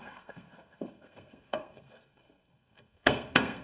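Scattered light knocks and clatter, then three loud, sharp knocks in quick succession near the end.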